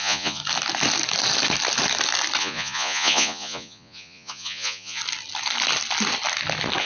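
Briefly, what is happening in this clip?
Grey plastic poly mailer bag crinkling and crackling as hands grip and pull at it to open it.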